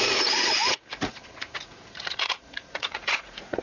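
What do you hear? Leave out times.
A cordless drill drilling holes through a fiberglass door panel.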